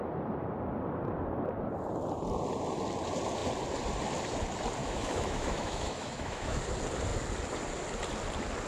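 Sea waves breaking and washing against breakwater rocks, with wind buffeting the microphone: a loud, steady rushing noise.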